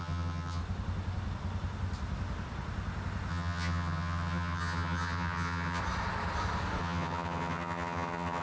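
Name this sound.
ATV engine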